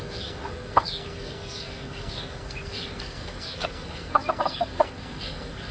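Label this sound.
chicken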